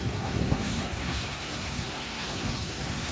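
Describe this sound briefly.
Victorian Railways K class steam locomotives working, with a steady hiss and rush of steam and running noise.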